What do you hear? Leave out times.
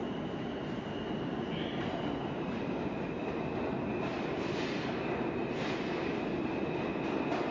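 R160A-2 subway train pulling into an underground station: a steady rumble of cars and wheels on the rails, with high, steady wheel squeal.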